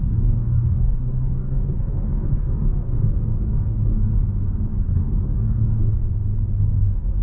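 Cabin sound of a 2024 Alfa Romeo Tonale Veloce being driven briskly at around 40 to 60 mph: a steady low rumble of engine and road noise.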